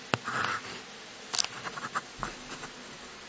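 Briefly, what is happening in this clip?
Handling noise: a few sharp clicks and knocks.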